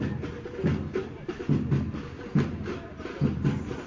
Chesterfield, Queens Park
Drumming during Garden of Light event in Queens Park in Chesterfield